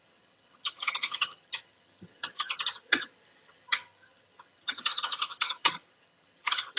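Computer keyboard typing in several short bursts of rapid keystrokes, with pauses and a few single key presses between them, as a terminal command and then a password are entered.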